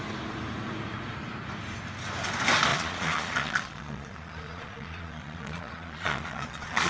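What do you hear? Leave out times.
Caterpillar excavator's diesel engine running steadily under load while it works on a demolished house.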